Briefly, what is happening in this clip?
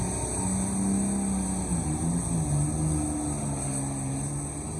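Diesel engine of a pulling tractor at full throttle, dragging the weight-transfer sled and belching black smoke, its note wavering under the load.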